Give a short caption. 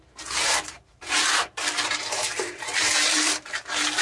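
Wall putty being spread over a rough masonry wall with a small hand-held applicator: about a dozen quick, irregular scraping strokes.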